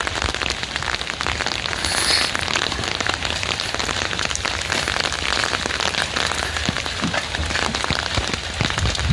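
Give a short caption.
Steady rain, with many close drops pattering and ticking on an umbrella overhead.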